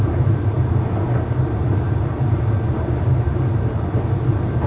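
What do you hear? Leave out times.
Arçelik 3886KT heat-pump tumble dryer running a Cottons Eco cycle: a steady low hum from its inverter motor and heat pump with the drum turning, and a few faint ticks.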